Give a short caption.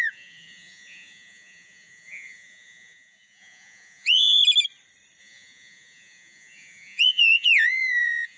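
Black-bellied oriental magpie-robin (kacer dada hitam) singing in full voice: loud whistled phrases with swooping rising and falling notes, in about nine bursts separated by short pauses. A faint steady high buzz runs beneath.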